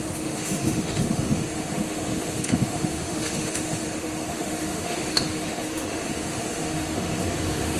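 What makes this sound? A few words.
metal ring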